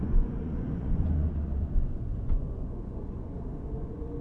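Low, steady motor-vehicle engine rumble that eases after about two seconds, with a few light knocks.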